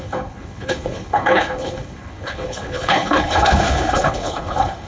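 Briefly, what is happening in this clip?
A French bulldog nosing and shoving its metal food bowl across a wooden floor: repeated bursts of clattering and scraping, with quieter gaps between.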